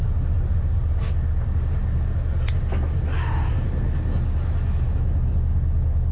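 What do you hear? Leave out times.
Steady low rumble of a charter fishing boat's engine running.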